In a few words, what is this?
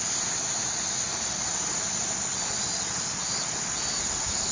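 cicadas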